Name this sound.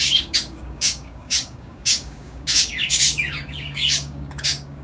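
budgerigar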